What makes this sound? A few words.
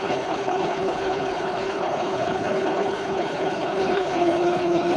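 blow torch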